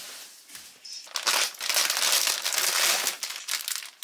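Plastic packaging crinkling and rustling as it is handled and unwrapped by hand, loudest in the middle few seconds.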